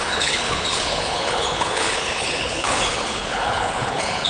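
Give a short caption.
Badminton rally.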